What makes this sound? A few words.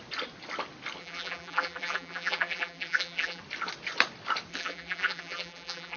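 cat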